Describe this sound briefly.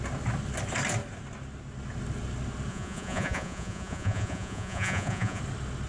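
Caterpillar 320 excavator's diesel engine running steadily.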